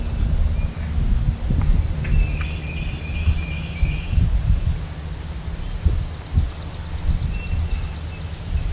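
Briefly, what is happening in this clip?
Crickets chirping in a steady, fast-pulsing high trill.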